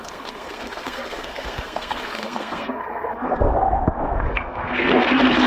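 Creek water running, then the camera is dipped under the surface about two and a half seconds in: the sound turns muffled, and water rumbles and gurgles against the submerged microphone, getting louder toward the end.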